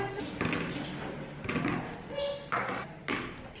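Several sharp knocks and clunks of a metal baking tray and plates being handled on a countertop, with a little speech between them.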